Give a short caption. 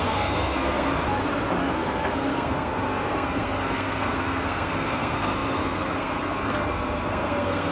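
Excavator digging a drainage trench: a steady diesel engine drone, with short hydraulic whines several times.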